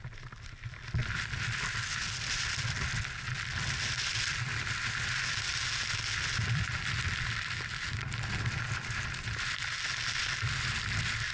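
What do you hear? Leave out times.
Wind-blown spindrift hissing and crackling over the camera, with a low wind rumble beneath.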